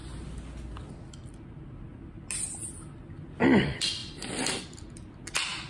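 An aluminium energy-drink can being opened by its pull tab: a few sharp metallic clicks and cracks, the loudest about halfway through.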